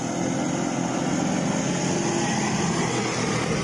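Small vehicle engine running steadily under way, with a steady rushing noise over it.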